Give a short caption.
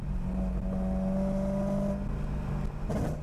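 Supercharged BMW M3's engine heard from inside the cabin, running steadily under way.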